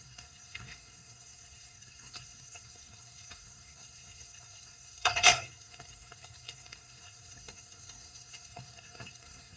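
Tomato pepper fish stew simmering in a pot, the sauce bubbling with many small pops. About halfway through there is one short, louder sound.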